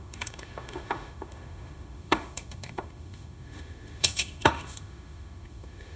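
Small metal clicks, taps and scrapes as a screwdriver pries parts out of a LaGard 2270 key-operated safe lock's metal case. The sounds are scattered, with a few sharper clicks about four and a half seconds in.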